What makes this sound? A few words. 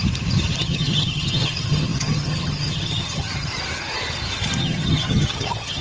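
fishing reel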